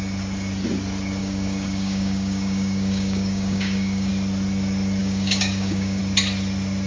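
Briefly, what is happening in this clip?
Steady low hum of dairy-barn milking machinery, with a few short knocks and clanks scattered through it.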